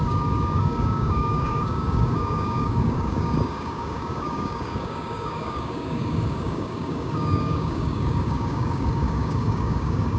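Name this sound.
reversing alarm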